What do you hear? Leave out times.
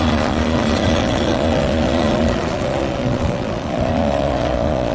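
Small boat motor running steadily as the craft moves off.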